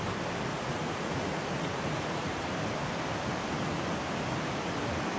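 River water rushing steadily over rocks, an even continuous noise.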